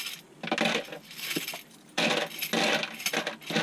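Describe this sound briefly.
Small nuts, bolts and washers rattling and clinking as they are shaken out of a hollow motorcycle handlebar tube into a small pot, in about five bursts of clatter.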